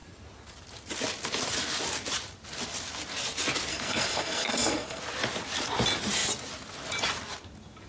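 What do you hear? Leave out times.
Plastic wrapping crinkling and rustling as the metal parts of a hand-operated leather stitching machine are handled in their packing, with metal parts clinking and knocking together.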